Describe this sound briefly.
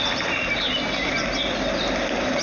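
Paintbrush bristles dabbing and scraping through thick acrylic paint on a palette and across a stretched canvas: soft, irregular scratchy strokes with small ticks.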